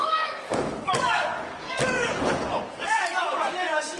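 Thuds of bodies and hands hitting a wrestling ring's canvas mat during a pinfall count: a few sharp impacts, the loudest about two seconds in.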